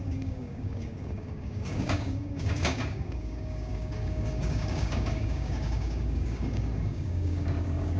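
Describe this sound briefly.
Inside a 2008 Scania Lahti Scala K280UB city bus on the move: a steady low engine drone under the whine of its ZF automatic gearbox.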